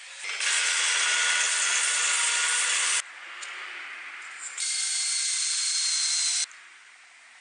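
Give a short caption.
Woodworking on a small piece of wood.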